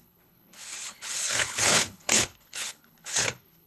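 Cordless drill-driver running in several short bursts, driving screws to fasten a strike plate into the balcony door frame.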